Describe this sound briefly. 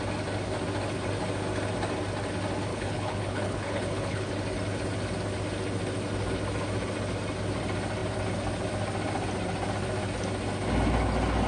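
Milling machine running an end mill through an aluminium block.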